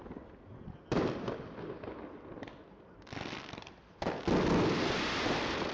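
Fireworks display: aerial shells bursting with a sharp bang about a second in and another just after four seconds. The second burst runs on into a loud, dense crackle that fades over about two seconds.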